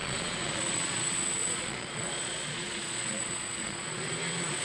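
Home-built tricopter's three brushless motors and propellers whirring steadily in flight, the pitch wavering a little as it manoeuvres.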